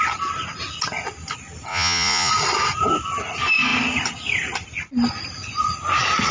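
Close-up eating sounds of a man eating curry and rice by hand: wet lip smacks and chewing clicks. Two longer hissing sounds of about a second each come near the middle and near the end.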